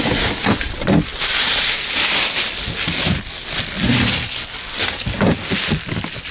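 A plastic bag rustling and crinkling, with short knocks and clicks as a plastic fishing box is handled.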